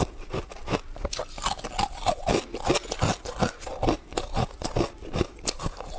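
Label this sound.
ice chewing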